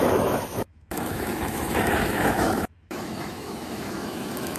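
Butane blowtorch flame rushing steadily over a grill, broken by three brief drop-outs.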